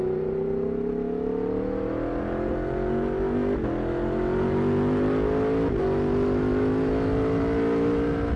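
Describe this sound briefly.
Aprilia RSV4 Factory's V4 engine through an SC-Project CRT exhaust, revving and pulling through the gears while riding. Its pitch climbs steadily and drops sharply at each gear change.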